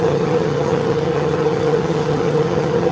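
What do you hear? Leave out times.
Bacci spoke-turning lathe machinery running steadily without cutting: an even mechanical hum with two steady tones.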